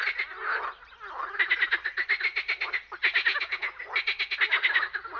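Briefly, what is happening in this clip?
A chorus of pond frogs croaking.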